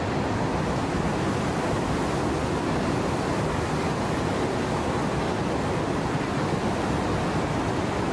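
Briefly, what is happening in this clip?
Steady, even roar of ocean surf breaking on the reef, a constant hiss with no single wave crash standing out.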